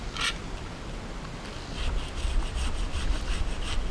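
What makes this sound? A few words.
handsaw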